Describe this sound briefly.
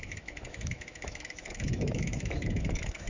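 BMX bike bumping and rattling over rough, rocky ground, its tyres rolling on stone, with uneven low knocks and a few sharp clicks.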